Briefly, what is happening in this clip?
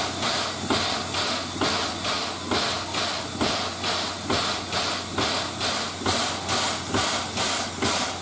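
Steam locomotive C56 160 letting off steam with a steady hiss.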